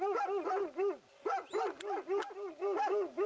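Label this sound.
dog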